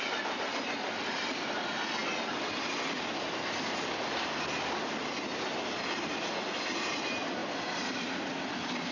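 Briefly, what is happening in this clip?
Intermodal freight train of trailers on flatcars passing close by: steady, loud steel-wheel-on-rail running noise from the rolling cars.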